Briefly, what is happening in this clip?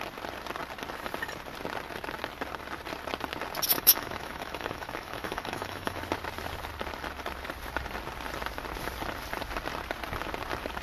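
Steady rain pattering on a nylon tent flysheet, an even hiss of many small drop ticks.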